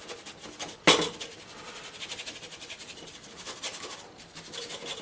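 Paintbrush scrubbing acrylic paint across rough, damp paper, a fine rapid rasp of bristles on the grainy surface. Two sharper knocks come about a third of a second and a second in, the second the loudest.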